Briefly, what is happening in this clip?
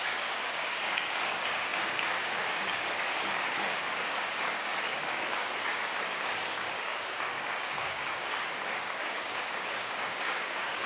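Audience applauding, breaking out suddenly and holding at a steady level.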